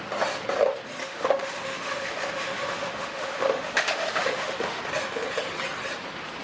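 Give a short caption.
A metal ladle stirring and scraping in an aluminium pot of hot, sizzling liquid on a portable gas stove, with irregular clinks against the pot.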